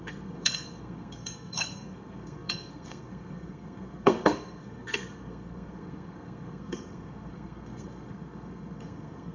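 Metal fork clinking and scraping against a ceramic bowl during eating: a dozen or so scattered sharp clinks, the loudest a close pair of knocks about four seconds in.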